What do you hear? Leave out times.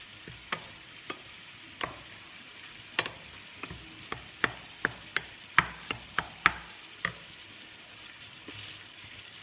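Ground beef sizzling as it browns in two pans, with wooden spoons stirring and knocking against the pans.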